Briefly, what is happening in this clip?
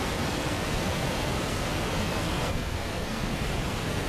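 Heavy torrent of water rushing through open harbour sluice gates, released to scour the channel, a steady, loud churning.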